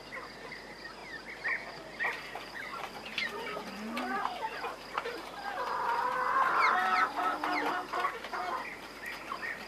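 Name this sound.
chicken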